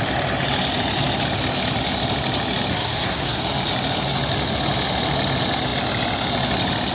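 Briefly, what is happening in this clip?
Combine harvester at work in a standing crop: a steady engine and machinery drone.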